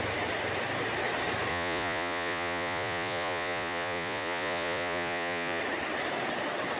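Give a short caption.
Heavy rain pouring down steadily, a dense, even hiss that does not let up.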